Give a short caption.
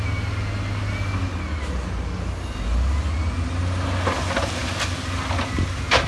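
Heavy diesel construction machinery running under load, a steady low engine rumble.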